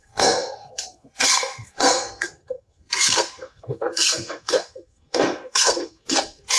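Metal spatula stirring thick semolina halwa in a metal kadai, knocking and scraping against the pan in short, uneven strokes about twice a second. The halwa comes away cleanly from the pan's sides, the sign that it is cooked.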